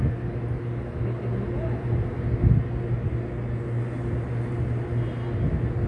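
A steady low hum with a faint rumbling haze over it, and one brief louder low bump a little under three seconds in.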